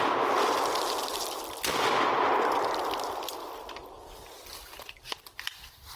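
Two shots from a Springfield Armory SAINT Victor AR pistol, about two seconds apart, each followed by a long echo that dies away over two to three seconds. A few faint clicks follow near the end.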